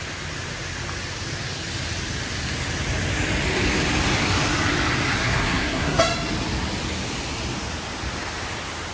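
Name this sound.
rain, car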